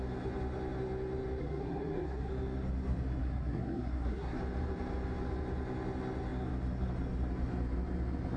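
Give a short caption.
Car engine running at cruising speed, heard from inside the cabin along with road and tyre rumble. The engine note drifts a little up and down as the throttle changes.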